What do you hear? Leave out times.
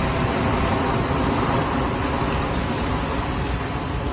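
Jet noise from a four-ship diamond of U.S. Navy Blue Angels F/A-18 Super Hornets flying a smoke-on loop overhead: a loud, steady rumble with a whining tone layered on top.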